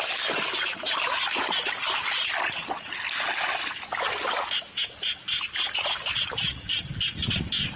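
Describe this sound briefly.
Water sloshing and splashing as a person wades through a shallow flooded paddy and handles a bamboo fish trap.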